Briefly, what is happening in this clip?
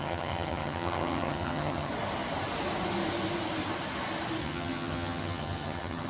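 A Shinkansen bullet train running at an underground station platform: a steady rumble of running noise.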